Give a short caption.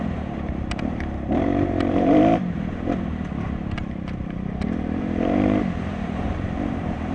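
Dirt bike engine revving hard and dropping back again and again as the rider works the throttle and shifts over rough trail.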